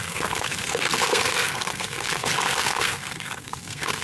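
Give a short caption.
A soaked block of red dirt crumbled by hand in a basin of muddy water: wet grit crunching as it breaks and crumbs pouring and splashing into the water, in repeated uneven surges.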